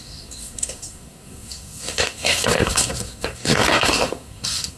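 A sheet of paper rustling as it is handled and turned, in a few short, faint bursts, the loudest about four seconds in.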